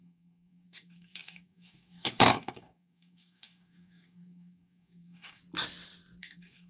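Product packaging being handled and opened by hand: scattered light clicks and rustles, with one loud crackle about two seconds in.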